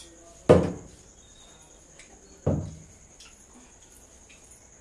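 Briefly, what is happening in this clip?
Partly filled plastic bottle flipped again and again, landing on a cloth-covered table.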